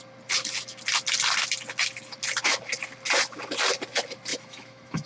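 Foil wrapper of a trading-card pack crinkling and tearing as it is pulled open by hand, in a run of irregular crackles.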